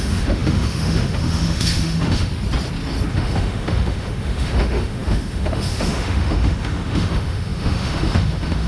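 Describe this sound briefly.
Freight train cars rolling past close by: a steady low rumble with a running, uneven stream of wheel clacks over the rail joints.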